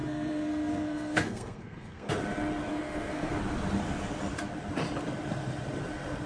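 Electric overhead hoist motor running with a steady hum while lifting a heavy wood slab. It stops with a click about a second in and starts again about a second later, with a few more sharp clicks after that.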